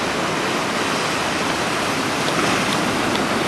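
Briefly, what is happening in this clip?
Sea surf washing over a rocky reef shore.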